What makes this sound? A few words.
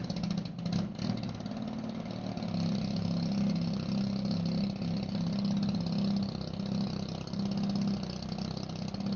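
chainsaw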